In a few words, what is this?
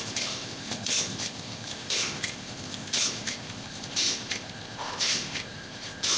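packing machine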